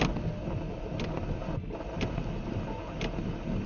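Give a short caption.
Rainstorm: drops tick irregularly close to the microphone over a steady low rumble.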